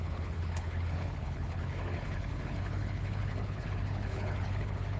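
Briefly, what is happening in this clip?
Diesel engine of a plowing machine running steadily with a strong low hum, with a few short knocks and rattles now and then.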